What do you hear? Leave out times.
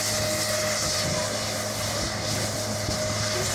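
Steady mechanical hum with a constant whine and a hiss that swells and fades, from a steam-hauled train standing at rest.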